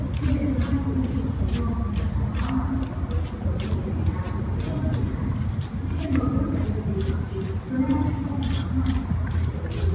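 Hand-worked wooden automaton of a man pushing: its wooden gears and linkages clicking and clacking as the mechanism runs, in irregular sharp clicks about three or four a second.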